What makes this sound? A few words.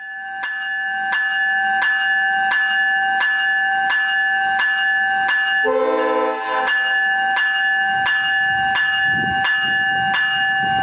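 crossing bell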